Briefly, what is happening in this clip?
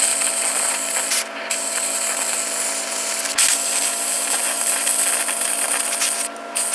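Cutting torch hissing steadily as it cuts through steel pipe, with the hiss breaking off briefly a few times and three sharp pops.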